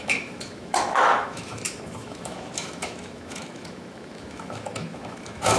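Small metallic clicks and taps of a metal hand tool and a copper wire against an outlet's screw terminal as the wire loop is opened up to slip it off, the sharpest click about a second in and a few more near the end.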